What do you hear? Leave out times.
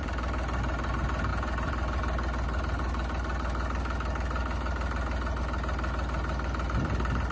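Tractor engine running steadily with a deep rumble.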